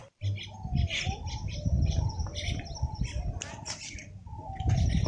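Brinjal plant leaves and stems rustling as they are handled, with bursts of handling noise, while birds chirp and call in the background.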